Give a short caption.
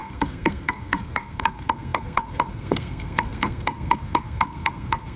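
Large kitchen knife chopping soaked red chillies on a wooden chopping block.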